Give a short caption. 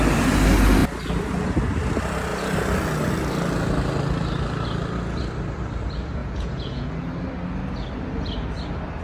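Car traffic on a town street.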